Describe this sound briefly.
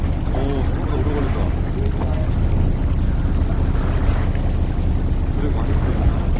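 A boat's engine running steadily, a low even hum, with voices now and then.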